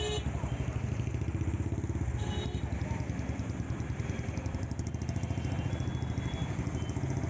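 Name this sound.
motorcycle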